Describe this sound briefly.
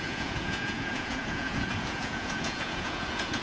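EP2D electric multiple unit passing at speed, its wheels clicking rapidly over the rail joints, with a steady whine over the rumble.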